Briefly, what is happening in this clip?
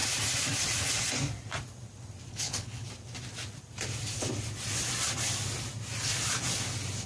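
Hand-sanding the Bondo-filled fiberglass front cowl of a 1986 Club Car DS golf cart with a sanding block.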